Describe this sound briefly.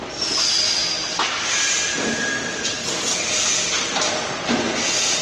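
Loud metal-workshop noise.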